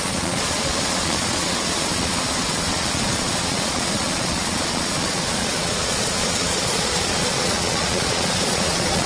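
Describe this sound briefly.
Small waterfall pouring steadily over a rock ledge into a pool.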